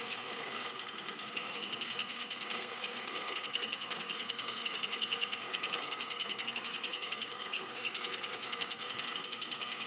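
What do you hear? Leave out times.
Super 8 film projector running, its mechanism clattering steadily with a rapid, even ticking.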